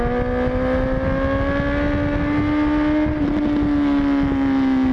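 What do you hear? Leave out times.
Motorcycle engine heard from on the bike while riding, its pitch rising and falling with the throttle and breaking off briefly several times. Low wind rush on the microphone underneath.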